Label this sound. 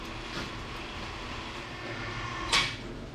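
welding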